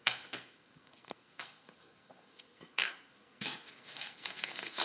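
Cardboard box flaps and packaging being handled: several short scrapes and rustles, then a longer spell of rustling about three and a half seconds in that stops sharply at the end.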